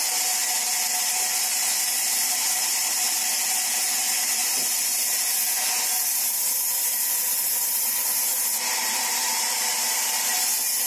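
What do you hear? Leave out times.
Sawmill saw running steadily, a loud, even whine and hiss that holds with no letup.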